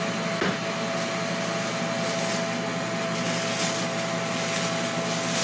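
Clear disposable plastic glove rustling as it is pulled onto a hand, with one sharp click about half a second in. Behind it runs a steady hum carrying a single thin tone.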